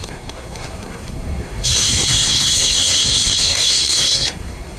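Fly reel's click drag buzzing as line runs on or off the spool while a hooked trout is played: a brief spell at the very start, then one of about two and a half seconds from just under two seconds in.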